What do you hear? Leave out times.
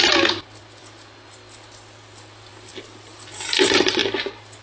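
Clicking and scraping on a clear plastic box, in several short bursts with quieter faint ticking between them.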